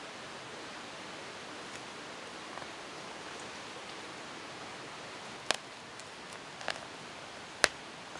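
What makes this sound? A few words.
trowel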